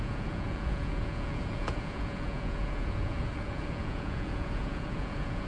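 Toyota Kijang LGX's 2.0-litre four-cylinder petrol engine idling while the car waits in a queue, heard from inside the cabin as a steady low hum. A single click comes about one and a half seconds in.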